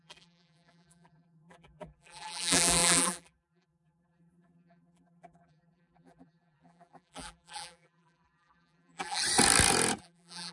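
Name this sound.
impact driver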